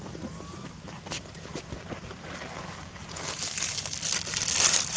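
Steady low wind rumble on the microphone; from about three and a half seconds in, a louder crackling rustle sets in.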